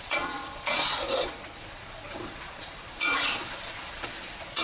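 A metal spatula scrapes and knocks against a metal wok while broccoli and tofu are stir-fried, giving about five sharp, ringing clanks over a low, steady sizzle.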